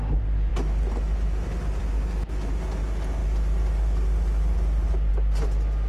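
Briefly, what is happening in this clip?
Honda CRX del Sol's 1.6-litre four-cylinder engine idling steadily while its motorised TransTop roof mechanism lifts the boot lid.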